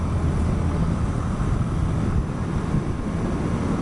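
Honda CBR125R's single-cylinder four-stroke engine running as the motorcycle rides along, with wind noise on a chest-mounted microphone.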